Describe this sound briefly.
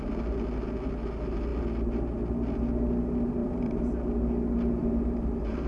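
Cessna 172SP's four-cylinder Lycoming engine and propeller running steadily, heard from inside the cabin during the approach.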